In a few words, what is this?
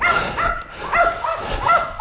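dog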